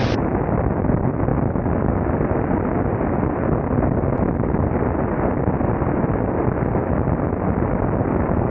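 Steady, muffled rush of airflow over a camera mounted on the wing of an Adam A500 in flight. It sets in about half a second in, after a brief spell of cabin sound.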